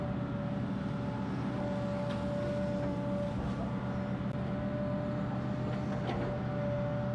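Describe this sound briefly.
Diesel engine of a Hitachi Zaxis 210F amphibious excavator running steadily under working load, with a constant whine over it and a few faint knocks.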